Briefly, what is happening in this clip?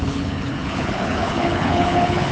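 A fire department ambulance driving past.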